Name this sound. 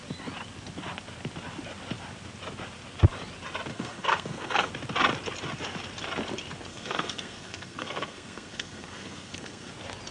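horse hooves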